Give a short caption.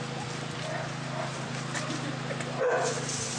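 Footsteps over a doorstep as people walk into a house through a wooden front door, against a steady low hum.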